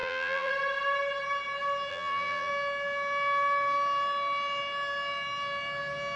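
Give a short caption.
An air-raid siren winds up to a steady wail, holds it.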